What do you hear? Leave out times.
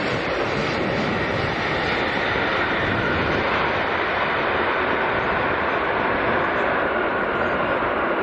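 Airbus A380's four jet engines running on the runway, a loud, steady rush of noise that neither rises nor falls.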